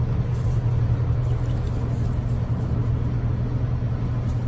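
A steady low hum, with no strikes or changes.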